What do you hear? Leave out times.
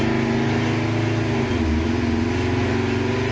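Straight-piped Detroit Diesel 8V92TA two-stroke V8 diesel, with blower and turbo, pulling the fire truck down the road, heard from inside the cab. The engine note climbs and drops back a few times as the truck accelerates.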